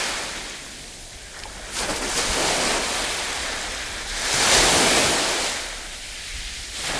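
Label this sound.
ocean waves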